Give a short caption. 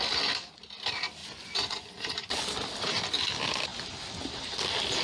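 Irregular rustling, scraping and clinking of brush and gear as someone heaves at a fallen, loaded adventure motorcycle to lift it upright.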